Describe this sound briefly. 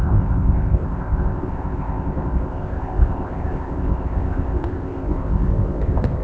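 Bilevel commuter train running past at close range: a steady low rumble of engine and wheels on the rails.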